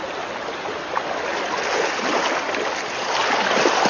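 Shallow river flowing over stones, a steady rush that grows louder from about a second in, with a few faint splashes.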